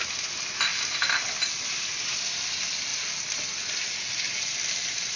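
Sliced onions, tomatoes and cashews frying in oil in a non-stick frying pan, a steady sizzle, stirred with a silicone spatula, with a few short clicks of the stirring about a second in.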